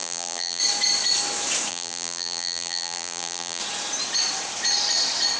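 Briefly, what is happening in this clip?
Small songbirds chirping in short bursts of high notes.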